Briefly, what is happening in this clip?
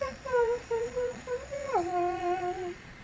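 A woman humming a tune in four short phrases with pauses between them.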